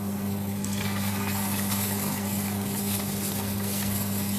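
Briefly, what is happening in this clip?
Oil sizzling and bubbling steadily as tofu balls deep-fry in a pan, over a steady low electrical hum.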